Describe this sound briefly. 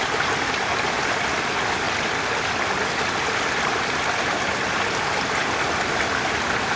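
Steady rushing of running water, even and unbroken, with no calls or knocks standing out.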